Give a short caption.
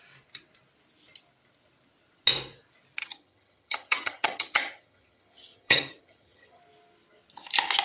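Metal spoon scraping and knocking against a food chopper's bowl as thick quince purée is scooped out into a steel bowl.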